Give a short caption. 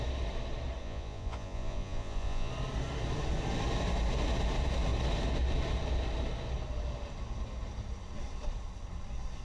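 Motorcycle engine running while riding, its pitch rising and falling several times with the throttle, under heavy wind buffeting on the microphone.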